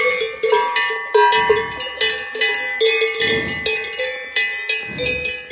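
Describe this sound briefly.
A large metal cowbell on a grazing cow's collar clanking irregularly as the cow moves her head, each strike ringing on the same pitch.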